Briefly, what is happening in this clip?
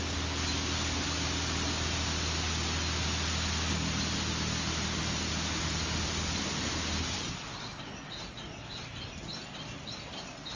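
Jim Coleman WaterWizard 1.0 automatic car wash running a cycle.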